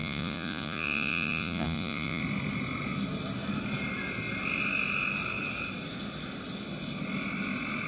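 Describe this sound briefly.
Frog chorus.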